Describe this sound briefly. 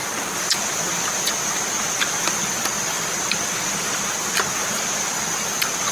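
Steady high-pitched insect drone, with a few scattered sharp clicks over it.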